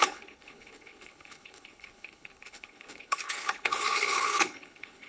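Rotary telephone dial turned and let go twice: each time a loud rasp of about a second, then a run of fainter, evenly spaced ticks as the dial returns.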